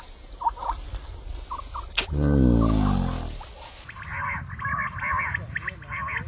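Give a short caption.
Quail chirping in short calls.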